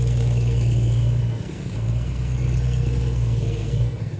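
Mitsubishi Fuso dump truck's diesel engine running hard as the truck inches over a broken dirt road. The steady engine note dips about one and a half seconds in, picks up again, and drops off about four seconds in.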